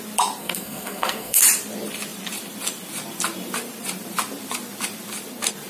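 Screwdriver working the housing screws out of a table fan motor: a run of small sharp clicks and metal taps, about two or three a second, with a loud click about half a second in and a short scrape about one and a half seconds in.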